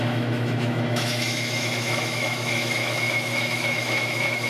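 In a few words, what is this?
bandsaw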